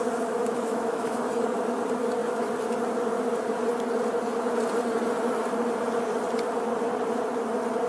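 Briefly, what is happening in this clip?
Honeybees crowding a hive entrance, buzzing in one steady, dense hum that does not let up.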